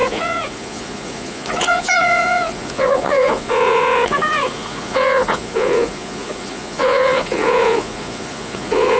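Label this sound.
cat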